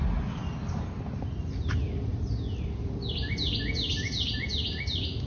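A bird calling a quick run of about six repeated chirping notes a little past halfway, over a steady low rumble.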